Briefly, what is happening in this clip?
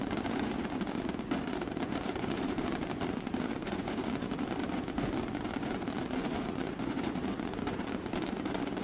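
Daytime fireworks barrage: firecrackers going off in a dense, unbroken run, the bangs merging into one steady, loud din.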